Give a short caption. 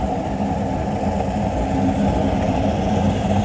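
Model diesel locomotive and freight train running along the layout's track.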